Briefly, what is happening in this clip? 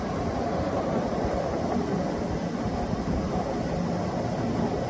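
A 10¼-inch gauge battery-electric miniature locomotive, driven by two 10 kW motors, running along the track.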